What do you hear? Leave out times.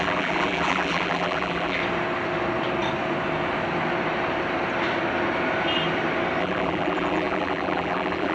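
Jet airliner engines running steadily at taxi power, a Boeing 787-8 moving slowly along the taxiway: an even rushing noise with a steady hum under it.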